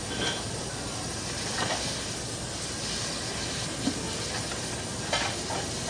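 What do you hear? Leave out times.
Steam hissing steadily from the top of a 1948 Robert Stephenson and Hawthorns 0-4-0 saddle-tank steam locomotive.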